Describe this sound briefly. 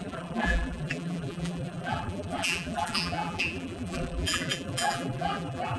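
Metal spoon clinking and tapping against a bowl a few times while eating.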